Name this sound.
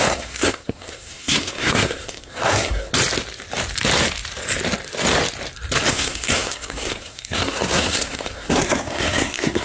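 footsteps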